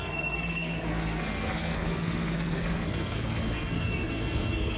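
Diesel tractor engines running steadily at close range, over the mixed noise of heavy traffic.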